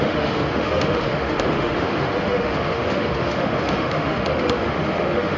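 O-gauge model freight train's cars rolling steadily past on the track, a continuous rolling rumble with irregular light clicks from the wheels.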